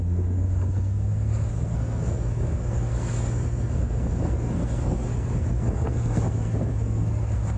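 Steady driving noise inside a 1997 Jeep Cherokee's cab: a low engine and road drone with wind rushing in at the microphone.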